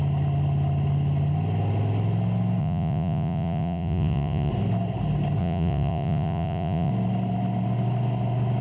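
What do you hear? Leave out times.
Wissota Street Stock race car's V8 engine heard from inside the cockpit, running hard at a steady pitch down the straightaway.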